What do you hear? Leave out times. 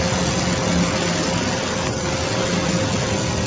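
A steady low rumble under an even hiss.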